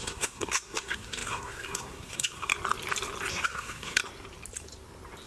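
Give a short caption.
Close-miked chewing of a burrito.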